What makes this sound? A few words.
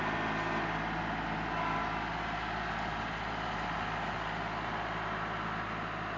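tractor engine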